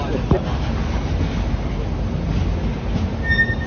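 Passenger train running on the rails, a steady low rumble throughout, with a brief high-pitched squeal near the end.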